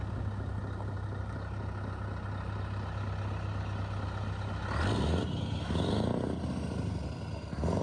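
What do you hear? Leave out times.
Scania V8 diesel truck engine running as the tractor unit moves off with its tipper trailer.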